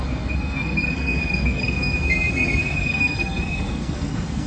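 Electric suburban train's wheels squealing on curved track: thin high-pitched squeal tones over a low rumble of the train. The squeal fades out a little before the end.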